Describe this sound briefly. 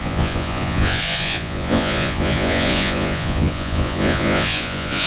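Dirt bike engine running hard on a woods trail, revving up and easing off.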